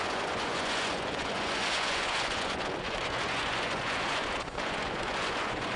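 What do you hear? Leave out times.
Heavy wind noise on a motorcycle-mounted camera's microphone at riding speed, with the motorcycle's engine running steadily underneath.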